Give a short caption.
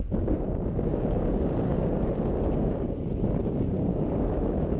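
Steady wind noise buffeting the microphone of a camera riding along on a moving bicycle.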